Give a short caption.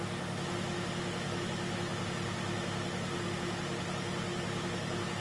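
1972 Weiler Matador SV metal lathe running with the chuck spinning, a steady motor and gearbox hum.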